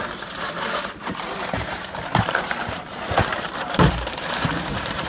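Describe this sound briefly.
Cardboard cereal box rustling and crinkling as a dog's head rummages around inside it.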